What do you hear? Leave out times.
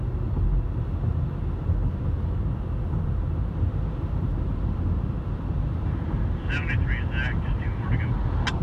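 Steady road and tyre rumble with engine noise, heard inside the cabin of a car driving at highway speed.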